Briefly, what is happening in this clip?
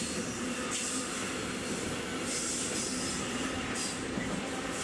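Long freight train of container and tank-container flat wagons rolling past close by, its steel wheels clattering on the rails in a steady, loud wash of noise.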